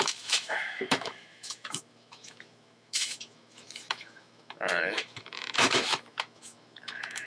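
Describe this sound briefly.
Plastic shrink wrap being torn and crumpled off a sealed trading-card box in irregular rips and crinkles.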